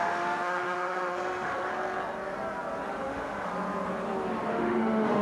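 Engines of Honda Civic EG6 touring cars racing at speed, a steady engine note that grows louder near the end as the leading car passes close.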